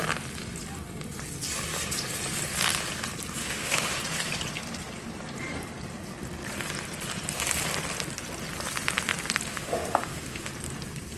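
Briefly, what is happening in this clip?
Battered baby corn deep-frying in hot oil in a kadai: a steady sizzling and bubbling.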